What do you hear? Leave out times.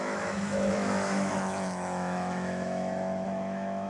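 Historic rally car engines revving hard under full acceleration, the pitch climbing and dropping with each gear change.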